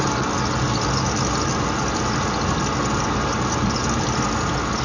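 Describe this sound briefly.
Steady flow of water running and splashing into aquarium rearing tubs, with a faint low hum underneath.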